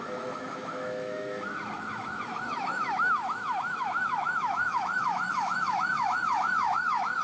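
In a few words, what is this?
siren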